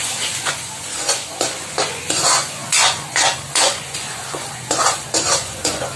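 Metal spatula scraping and stirring crumbled milk cake frying in ghee in a metal kadhai, in repeated strokes that grow louder and quicker from about one and a half seconds in, over a faint sizzle.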